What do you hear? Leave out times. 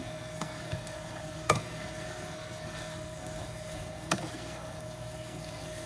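Ground beef and green beans sizzling in a nonstick frying pan as they are stirred and tossed with a cooking utensil, with sharp clacks of the utensil against the pan now and then.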